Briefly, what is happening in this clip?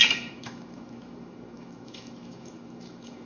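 Wet slurping and sucking sounds of shrimp being eaten by hand.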